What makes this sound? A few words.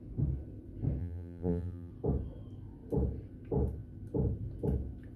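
spatula scraping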